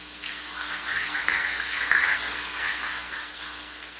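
Audience applause that builds about a second in and dies away near the end.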